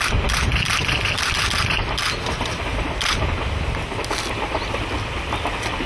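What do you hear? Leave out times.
Still-camera shutters clicking: a couple of single clicks.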